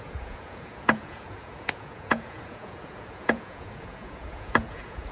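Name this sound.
knife slicing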